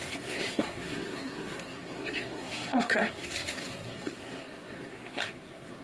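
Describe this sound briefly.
Soft rustling and scattered light clicks and taps of hands working compost and handling small plastic plant pots.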